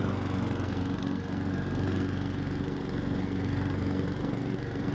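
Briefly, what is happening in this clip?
Honda HRR216 walk-behind lawn mower's engine running steadily while mowing grass.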